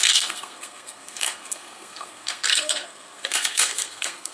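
Scattered light clicks and knocks of a plastic CD drive mechanism being handled and tipped upside down to shake out two screws.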